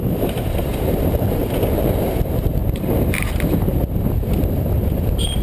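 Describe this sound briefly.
Steady rush of wind and engine noise from a small motorcycle taxi riding along a dirt road, heard from on the bike.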